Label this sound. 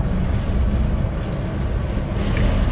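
boat engine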